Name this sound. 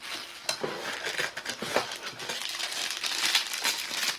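plastic bag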